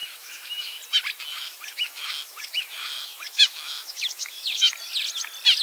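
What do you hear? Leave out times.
Common starling singing: a dense, unbroken medley of chirps, short whistles, pitch glides and clicks.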